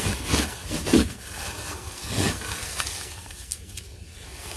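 Plastic scoop scraping and rustling through wood-shaving bedding while droppings are scooped out of a chicken coop: a few short scrapes in the first couple of seconds, then quieter.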